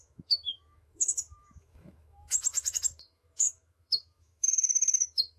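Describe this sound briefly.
Crimson sunbird calling.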